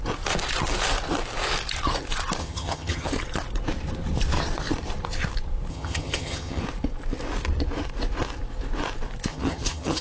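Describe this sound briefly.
Close-up crunching and chewing of crumbly frozen ice, a steady crackle of bites, with a metal spoon scraping through the ice in a plastic tub.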